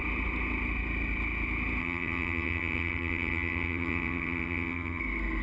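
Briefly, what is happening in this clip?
Motorcycle running at road speed, heard from the rider's own bike, with a steady low rush of wind.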